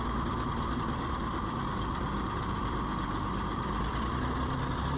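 Oliver 70 tractor's six-cylinder engine running steadily just after a repair, running better but still not perfect, with an exhaust leak the owner intends to fix.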